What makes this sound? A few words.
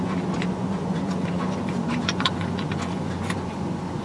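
camera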